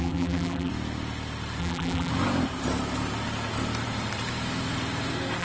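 Car engine running at low revs as a white Mercedes A-Class hatchback rolls slowly toward and past, with a brief dip and change in the note about halfway through.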